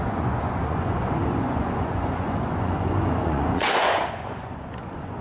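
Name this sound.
revolver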